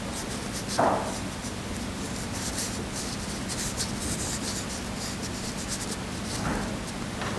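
Soft, scratchy swishing of a rooster-feather brush dragging ink across paper, stroke after stroke, as the chest and belly of a painted rooster are filled in.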